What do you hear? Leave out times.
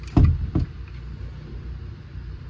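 Aluminium air-gun breech parts being handled and fitted together.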